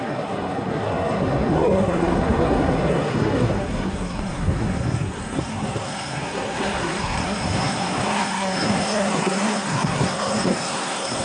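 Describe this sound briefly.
DJI Phantom quadcopter's electric motors and propellers whirring as it flies, the pitch of the whine shifting up and down as it manoeuvres.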